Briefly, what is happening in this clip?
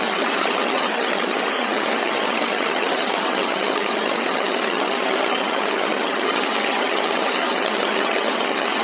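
Steady rushing noise of waste-sorting plant machinery running, with a faint steady hum underneath.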